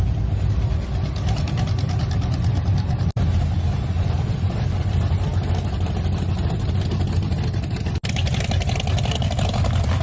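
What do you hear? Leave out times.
A hot rod's engine running with a deep, loud exhaust rumble.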